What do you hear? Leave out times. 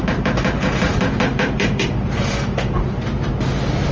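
Metal kitchenware clattering.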